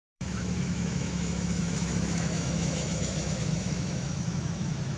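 A steady low hum of a running engine, after a split-second of dead silence at the very start.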